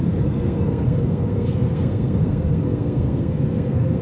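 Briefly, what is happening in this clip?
Cabin noise inside an Airbus A320 during its landing approach: a steady low rumble of the jet engines and rushing air, with a faint steady hum running through it.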